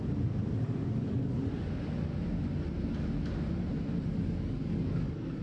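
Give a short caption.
Steady, loud low rumble of passing vehicles.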